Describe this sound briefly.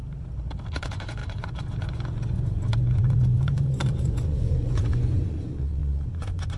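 Metal cable ring terminals clinking and rattling against busbar studs and each other as battery cables are handled and fitted.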